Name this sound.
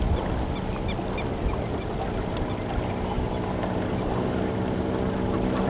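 motor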